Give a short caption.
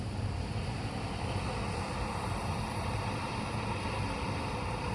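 Caterpillar 568 tracked forest machine running at working speed, its diesel engine and hydraulics driving the grapple and swing as it handles logs.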